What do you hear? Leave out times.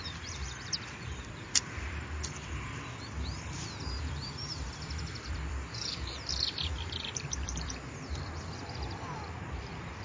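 Riverside ambience.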